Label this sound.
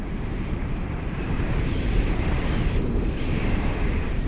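wind noise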